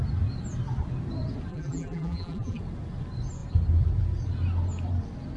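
Small birds chirping in short, repeated high calls over a low rumble that swells for a second or so near the end.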